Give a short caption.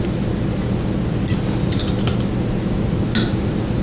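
A few faint, sharp clicks and taps, about four in all, as small screws and carbon-fibre frame plates are handled and fitted together, over a low steady hum.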